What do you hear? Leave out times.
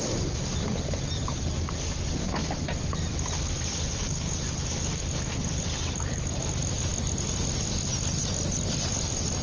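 A steady chorus of insects: one unbroken high-pitched buzzing note that holds level throughout, over a faint low rumble.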